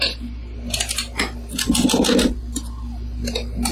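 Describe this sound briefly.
Two metal spatulas chopping and scraping a freezing blueberry whipped-cream mixture on the stainless steel cold plate of a rolled-ice-cream machine: quick, irregular clicks and taps of the blades on the plate, with a few longer scrapes, over a steady low hum.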